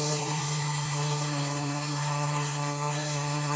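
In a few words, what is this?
model airboat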